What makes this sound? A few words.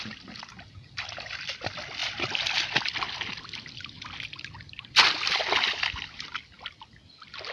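water splashing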